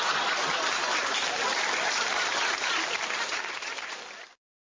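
Crowd applause, steady, cutting off suddenly about four and a half seconds in.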